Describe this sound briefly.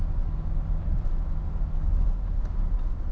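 Inside the cabin of a BMW 530d (E39) on the move.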